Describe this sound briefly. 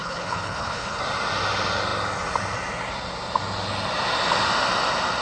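Portable shortwave receiver tuned to the WWV time-signal station on 15 MHz.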